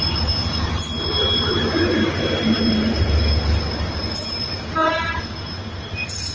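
Passenger coaches of an arriving train rolling past, the wheels squealing in two steady high tones over a low rumble. A brief pitched note sounds about four and a half seconds in.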